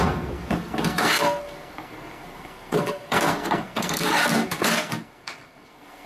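Front cover of a sheet-metal dryer-vent lint trap box being pulled open and put back, with two rounds of clattering knocks of cover against metal housing. The second round ends in a sharp snap about four and a half seconds in.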